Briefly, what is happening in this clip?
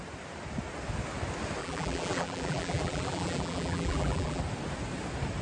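Sea waves breaking and washing over a rocky boulder shore, with wind buffeting the microphone in low gusts.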